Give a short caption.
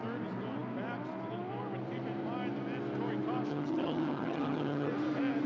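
Engines of several racing UTVs on a dirt track, revving up and down in pitch as they accelerate and back off.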